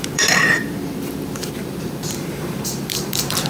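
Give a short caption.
Scattered taps, clicks and light wet squishes from fingers dabbling in a puddle of spilled milk on paper over a hard tabletop.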